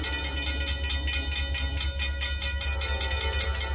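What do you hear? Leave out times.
Freight train hauled by an SD60E, a Dash 9 and an ET44AC diesel locomotive passing, with a steady deep rumble and rapid, even clicking.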